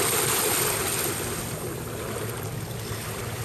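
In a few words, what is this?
wind and water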